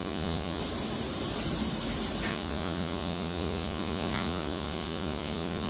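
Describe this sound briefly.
Shower running: a steady, even rush of water spray, with a few faint soft taps over it.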